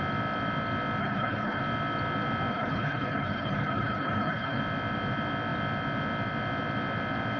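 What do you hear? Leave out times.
Refrigerator running: a steady hum with a high-pitched whine over it, unchanging throughout.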